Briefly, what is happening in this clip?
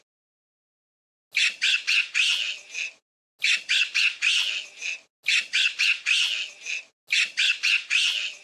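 Monkey chattering.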